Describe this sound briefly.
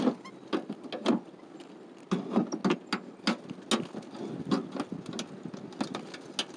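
Hands working at the underside of a rusty old vehicle body.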